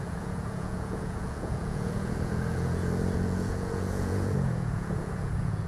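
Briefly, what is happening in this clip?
A motor engine passing by.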